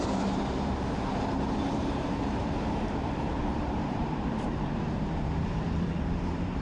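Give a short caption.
Outdoor traffic ambience: vehicle engines running.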